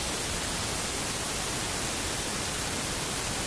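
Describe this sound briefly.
Static noise: a steady, loud hiss that is brightest in the treble, with no tones, beat or change.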